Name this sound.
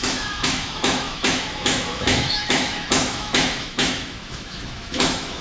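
hammer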